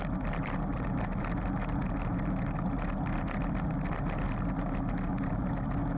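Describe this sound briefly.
A steady engine-like running sound, loud and even throughout.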